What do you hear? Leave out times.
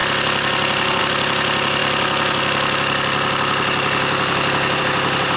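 Kubota V1105 turbo diesel engine running steadily at a constant speed on a test stand.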